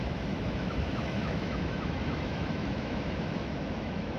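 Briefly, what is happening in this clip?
Ocean surf breaking and washing over a rocky shore, a steady, even rush of water.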